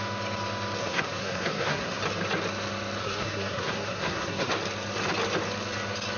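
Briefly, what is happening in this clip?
Cat tracked hydraulic excavator's diesel engine running steadily under load, with clattering and scraping of gravel and stones as the bucket digs and dumps.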